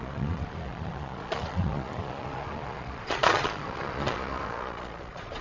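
A few sharp clicks and knocks over a low background rumble. The loudest is a short clatter about three seconds in.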